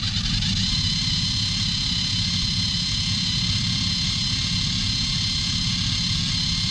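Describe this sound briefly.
Scale RC car's motor and drivetrain driving its rear wheels against the roller of a homemade dyno, a steady mechanical run with a low rumble and a high hiss.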